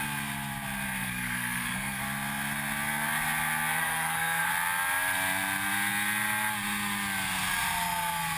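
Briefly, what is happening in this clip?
Triumph Daytona 675's inline three-cylinder engine at racing speed: the note climbs with each pull, drops sharply at every upshift, and sweeps down through downshifts into the corners, over a steady rush of wind and road noise.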